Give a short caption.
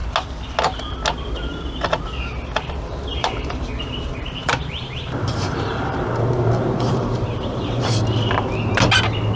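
Scattered sharp clicks and knocks of hand work with a screwdriver on the plastic air intake tube and its clamp at the throttle body, with birds chirping in the background.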